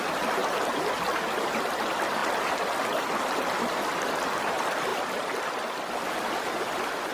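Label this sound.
river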